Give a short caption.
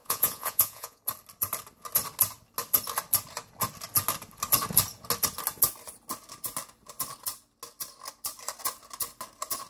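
Wind-up clockwork gymnast toy running, its figure flipping around a wire trapeze bar: a rapid, continuous clicking and rattling, like fast typing.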